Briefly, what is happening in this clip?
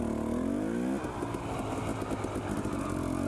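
Dirt bike engine running under way, its pitch rising and falling over and over as the throttle is opened and closed.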